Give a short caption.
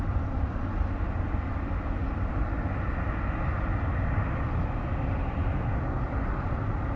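Boeing 767-300F's twin GE CF6-80C2 turbofan engines at high power on the takeoff roll: a steady deep jet rumble with a faint whine, slowly fading as the aircraft moves away.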